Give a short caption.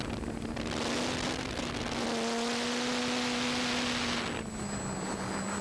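Multirotor drone's propellers whining steadily, the pitch stepping slightly up and down as it manoeuvres.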